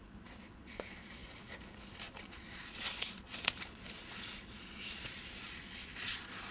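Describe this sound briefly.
Fingernails scratching and tracing over a gift-wrapped soap box's shiny metallic paper. The scratching comes in irregular, dry strokes, with a few sharp clicks.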